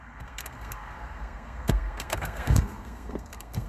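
Scattered light clicks and taps with a couple of dull knocks over a rustle of handling, as fingers work a tight aluminium knob cover onto a car's climate-control knob.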